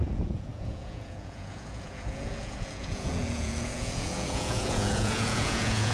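Small hatchback's engine held at high revs while the car drifts on snow, the note rising as it closes in and passes, growing louder toward the end.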